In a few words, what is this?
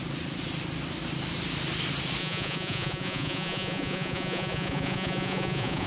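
engine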